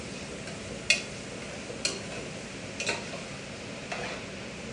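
Sharp ticks at a steady pace of about one a second, over a faint steady low hum.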